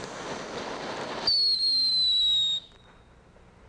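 Small consumer fireworks going off: a rough hiss for about a second and a half, then a loud, shrill whistle that drops slightly in pitch and cuts off suddenly about a second later.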